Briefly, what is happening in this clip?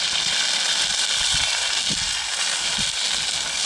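Water poured from a plastic bottle into a hot wok of sautéed vegetables over a wood fire, hissing and sizzling as it hits the pan.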